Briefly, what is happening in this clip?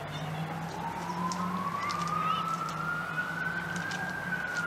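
Emergency vehicle siren.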